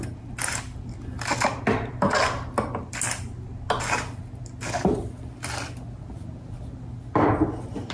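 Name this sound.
salt grinder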